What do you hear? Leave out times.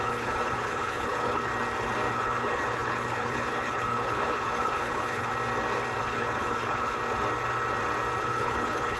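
Electric stand mixer running steadily at one speed while mixing bread-roll dough: a constant motor hum with a high steady tone, unchanged throughout.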